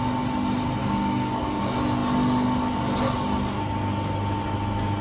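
Electric motor of a small jewellery lathe running steadily while a 1mm 3-line Posalux diamond tool cuts grooves into a spinning ring. A faint high whine stops about two-thirds of the way through, while the steady hum carries on.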